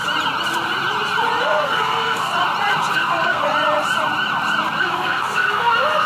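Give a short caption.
Emergency vehicle siren.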